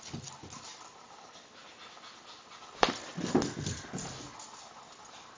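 A Papillon puppy scampering on carpet: light patter and scrabbling of small paws, with a sharp knock about three seconds in followed by a flurry of quick thuds and clicks as she dashes off.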